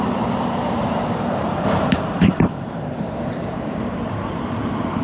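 Steady wind rushing over the microphone, broken a little after two seconds in by three quick, sharp knocks.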